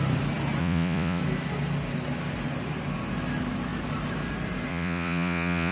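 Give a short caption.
Steady street traffic noise, with vehicle engines running as a continuous low hum.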